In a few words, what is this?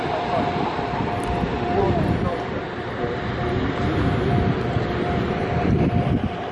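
engine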